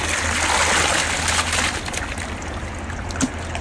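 River water rushing steadily, with a few small splashes.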